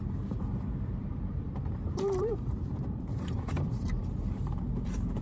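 Cardboard box and packing being handled: a few sharp knocks and scrapes, with a brief wavering squeak about one and a half seconds in. A steady low rumble of traffic lies underneath.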